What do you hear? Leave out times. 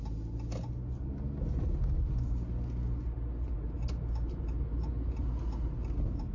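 Car driving at town speed, heard from inside the cabin: a steady low road and engine rumble.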